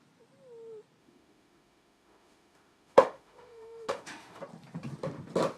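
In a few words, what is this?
dog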